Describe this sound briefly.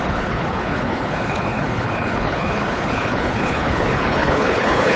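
Steady road traffic noise.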